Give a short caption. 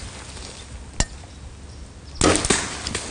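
A single sharp click.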